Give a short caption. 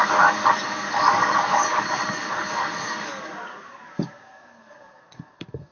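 Handheld electric air blower running with a loud hiss and steady whine.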